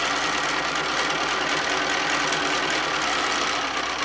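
Bernina sewing machine running steadily at speed, top-stitching a line across folded cotton fabric.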